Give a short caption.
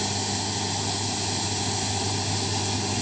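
John Deere S680i combine harvester running under load while cutting and threshing wheat.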